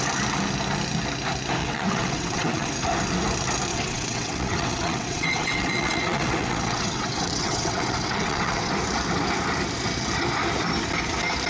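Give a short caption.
Hydraulic rock breaker on a Kobelco SK220 excavator hammering stone in rapid, repeated impacts over the excavator's diesel engine.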